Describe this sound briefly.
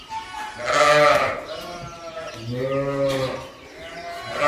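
Sheep bleating in a barn.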